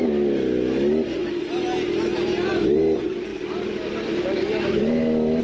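A Kawasaki Z900's inline-four engine being revved at a standstill, its pitch rising and falling in several blips, with people's voices close by.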